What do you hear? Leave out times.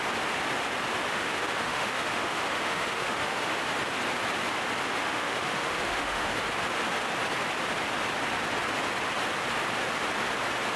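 Steady rush of water in the canal lock, even and unbroken.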